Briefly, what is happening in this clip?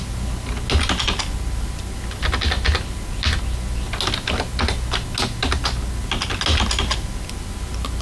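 Typing on a computer keyboard: short bursts of quick keystroke clicks separated by brief pauses.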